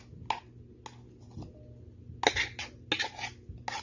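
Cut strawberries dropping into a bowl from a plastic cup while a plastic spoon scrapes and taps them out: a string of light knocks and clinks, busiest about two and a half to three and a half seconds in.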